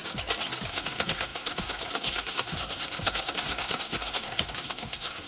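Whisk beating an egg and cream mixture in a stainless steel bowl: fast, even strokes of scraping and clinking against the metal, about five a second.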